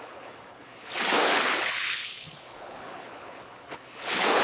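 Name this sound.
sea waves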